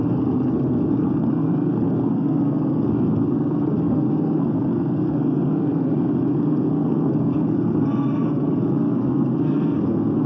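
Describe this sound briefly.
Harsh noise wall: a dense, unchanging wall of loud distorted noise, heaviest in the low-mid range.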